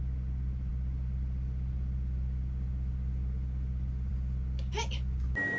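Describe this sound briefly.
Steady low engine drone heard from inside a vehicle, with a brief rising pitched sound just before it cuts off.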